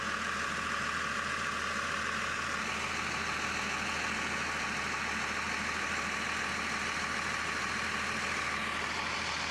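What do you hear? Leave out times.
Cummins ISC diesel engine of a Blue Bird CS transit bus idling steadily, heard close behind the bus, with a steady high whine over it through most of the stretch.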